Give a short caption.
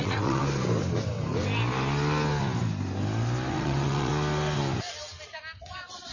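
Dirt bike engine being revved over and over, its pitch swinging up and down as the bike is worked up a muddy bank.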